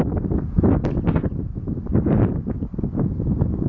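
Wind buffeting the microphone: an uneven, gusty rumble with scattered short crackles.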